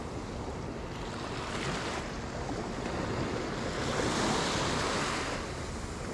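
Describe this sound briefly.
Sea surf washing in, swelling and easing in three broad surges, with wind buffeting the microphone.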